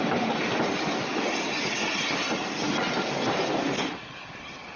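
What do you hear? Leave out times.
Austerity saddle tank steam locomotive and its coaches passing close by, loud with a dense rush of exhaust and steam, wheels running over the rails.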